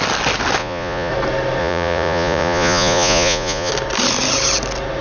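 Creality LD-001 DLP resin 3D printer just switched on, running with a steady hum that starts about a second in. A rustle of plastic comes at the start, and a few more handling noises follow.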